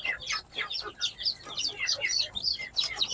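A flock of two-month-old chicks peeping as they feed: many short, falling chirps overlapping without a break, and a single louder knock near the end.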